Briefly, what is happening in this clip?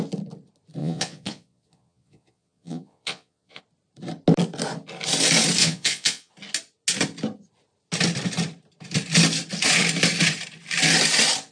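Rusty steel gun parts and hand tools being handled during disassembly: scattered clicks, taps and scrapes of metal on metal.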